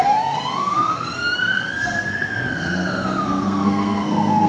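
Fire truck siren sounding one slow wail on an emergency response: it rises in pitch for about two seconds, then falls slowly. A low steady drone comes in during the second half.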